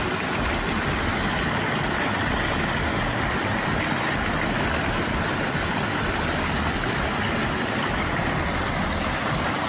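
Small mountain stream cascading over rocks, a steady rushing of water.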